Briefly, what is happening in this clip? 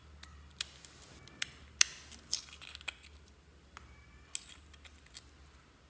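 Hard plastic bow-shaped toy container being pried open and handled: a series of sharp plastic clicks and snaps.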